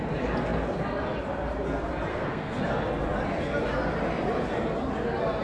Kortenbos, Centrum, Nederland - Newlyweds drive off.
Wedding in the Theresia van Ávila church - Friends and family of the newlyweds are waiting outside. The couple comes out of the church and get into a decorated Beetle and drive off.
Zoom H2 recorder with SP-TFB-2 binaural microphones.
The Hague Center, The Netherlands, 8 June, 14:00